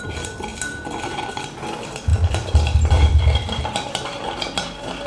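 A glass stirring rod clinking and scraping quickly against the inside of a glass beaker, with a faint glassy ringing, as sodium hydroxide crystals are dissolved in a little water.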